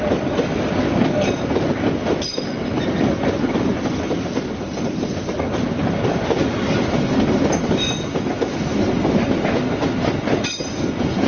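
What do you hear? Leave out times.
A train running past on the rails.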